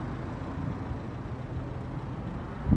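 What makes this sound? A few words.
wind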